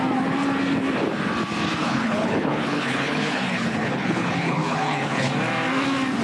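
Several autocross race cars' engines revving hard on a dirt track. Their pitches rise and fall and overlap as the cars accelerate out of the corner and pass, over a steady noisy rush.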